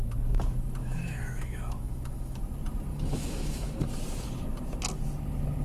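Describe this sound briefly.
Car engine running, heard from inside the cabin as the car drives off on a snowy street.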